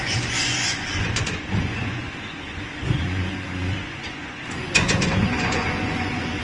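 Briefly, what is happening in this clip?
CLF-300 servo-driven injection molding machine running.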